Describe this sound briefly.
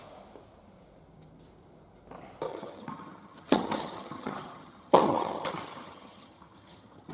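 Tennis balls struck by rackets and bouncing on an indoor hard court, the sharp pops echoing around a large hall. The hits come in several rallies of quick strikes, with quieter gaps between points.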